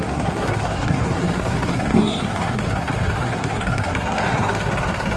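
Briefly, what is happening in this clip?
Sonalika DI-47 RX tractor's diesel engine running steadily at low speed while hauling a loaded trolley.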